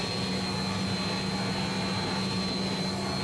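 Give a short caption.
Vacuum cleaner running steadily while its hose brush nozzle is worked over a cat's fur: a steady low hum with a high whine above it.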